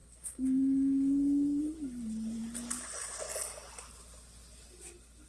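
O-gauge toy train running on tinplate track, with faint clicks and a light rushing noise. Near the start a steady held tone sounds for about a second, then steps down in pitch and holds for about another second before stopping.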